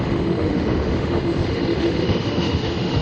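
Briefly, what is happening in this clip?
Passenger train coaches rolling on two parallel tracks, a steady rumble of wheels with clickety-clack over the rail joints.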